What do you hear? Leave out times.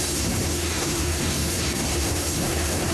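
Coal hopper cars of a CSX unit coal train rolling past through a curve: the steady, unbroken noise of steel wheels on the rails, with no locomotive engine in it.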